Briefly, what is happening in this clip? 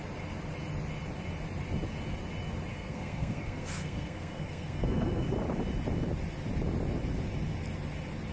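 Car ferry's engines and machinery droning steadily.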